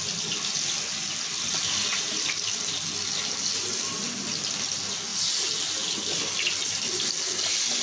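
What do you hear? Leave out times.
Potato chunks frying in hot oil in a kadai: a steady sizzling hiss.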